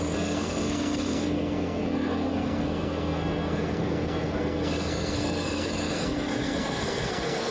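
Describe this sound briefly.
Small electric gear motors of a Huina remote-control toy excavator whining as its boom, arm and bucket move. The whine starts and stops several times and slides up and down in pitch as the motors take load.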